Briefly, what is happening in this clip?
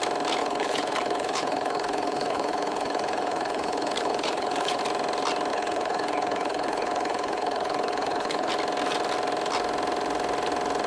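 A steady machine-like hum made of several held tones, with scattered faint clicks.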